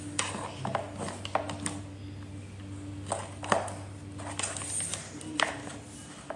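Plastic fashion dolls being handled on a wooden floor: a scatter of light taps and clicks with some rustling.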